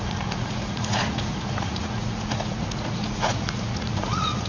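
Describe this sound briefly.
Bengal kittens mewing.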